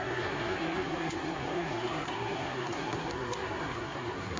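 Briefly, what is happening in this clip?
Tri-Rail commuter train of bi-level coaches moving along the station track.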